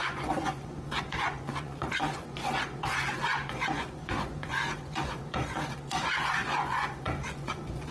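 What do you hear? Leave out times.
Spatula stirring and scraping chopped onion in a nonstick frying pan: a run of irregular rasping strokes with sharp clicks and taps against the pan.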